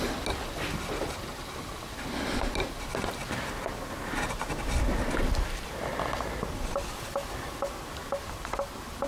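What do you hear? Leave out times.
Footsteps on a hard floor.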